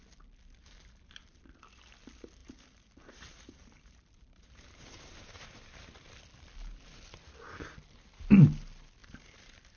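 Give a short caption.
Eating sweet-sauced Korean fried chicken (yangnyeom chicken) with a plastic-gloved hand: the thin plastic glove crinkles, and the thick fried batter crunches under scattered small bites.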